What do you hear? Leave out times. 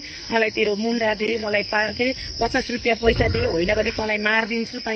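A woman talking continuously, with a steady high chirring of insects underneath.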